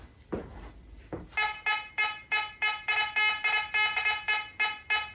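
Fisher F44 metal detector giving its target tone as a metal object is swept back and forth over the coil: a rapid run of buzzy beeps, about four a second, starting about one and a half seconds in.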